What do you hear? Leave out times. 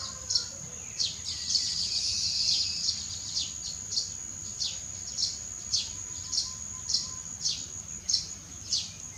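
Outdoor chorus of small wild creatures.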